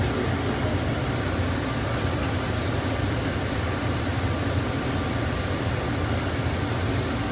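SFO AirTrain rubber-tyred people mover running along its guideway, heard from inside the car: a steady low rumble with an even hiss over it.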